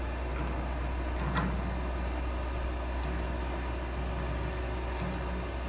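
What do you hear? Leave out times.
Steady low engine rumble.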